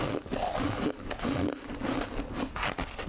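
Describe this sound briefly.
Chunks of freezer frost being bitten and chewed close to a clip-on microphone: a steady run of crisp crunches, one after another, with squeaky, packed-ice bites.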